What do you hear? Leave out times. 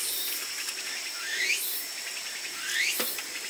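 Knife work on firewood: sharp knocks of a blade being struck and cut into a stick, in two bunches.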